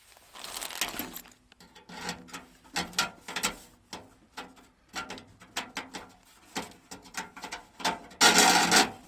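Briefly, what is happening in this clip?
Thin titanium tent-stove panels and pins being handled and fitted together: irregular metallic clinks, scrapes and rattles.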